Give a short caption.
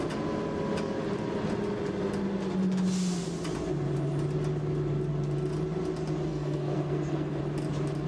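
Diesel bus engine and drivetrain heard from inside the passenger saloon, working under way with long rising whines as it pulls.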